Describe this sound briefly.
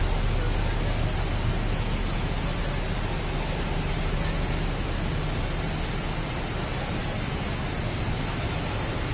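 Kraft paper machine running.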